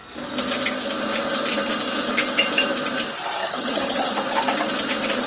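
Sink faucet running water into a glass jar: the stream comes on just after the start and splashes steadily, changes briefly about three seconds in, and is shut off near the end.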